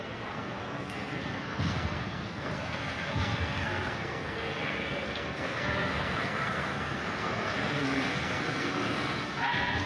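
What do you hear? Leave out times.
Voices calling out across a large echoing sports hall, with occasional thuds of the ball struck by power wheelchairs.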